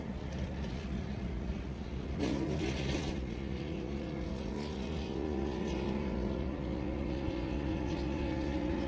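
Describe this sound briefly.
Car engines at full throttle on a highway, heard from inside a following car.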